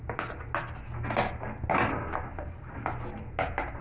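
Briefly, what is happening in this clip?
A spoon scraping and knocking against a butter container while scooping out soft butter, in irregular short scrapes and clicks.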